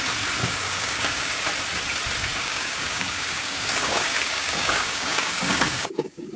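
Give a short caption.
Chicken livers and sliced onions sizzling hard in a hot frying pan, a loud hiss with many sharp pops and crackles.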